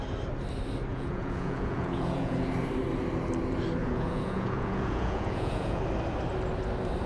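Motorcycle engine running steadily while riding, under heavy wind and road noise.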